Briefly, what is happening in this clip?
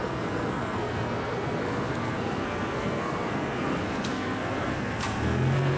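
Steady rushing background noise of street traffic.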